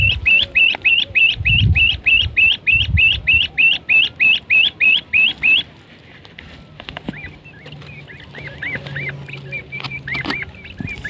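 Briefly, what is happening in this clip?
Quail calls from a battery-powered bird caller used as a lure.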